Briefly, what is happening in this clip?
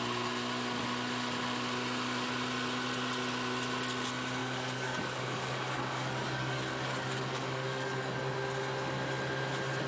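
Vintage Evinrude Fleetwin 7.5 hp twin-cylinder two-stroke outboard running.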